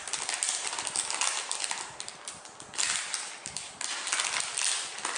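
Clear plastic packaging crinkling and crackling as hands handle and open it: a dense, uneven run of small crackles.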